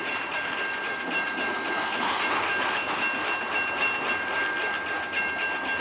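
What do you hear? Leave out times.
Freight train of covered hopper cars rolling past close by, the wheels clicking and clattering over the rail joints, with a steady high-pitched whine over the rumble.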